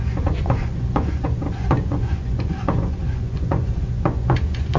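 Irregular light clicks and ticks of a T-handle 3 mm Allen wrench turning a small screw back into the rifle chassis side panels, several in a row at uneven spacing.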